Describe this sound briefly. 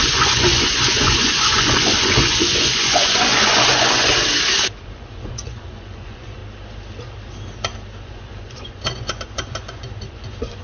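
Kitchen tap running into a glass bowl of dried jujubes as they are rinsed by hand.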